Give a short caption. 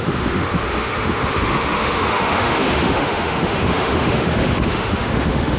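Small surf waves breaking and washing up a sandy beach in a continuous foamy hiss that swells with each wave.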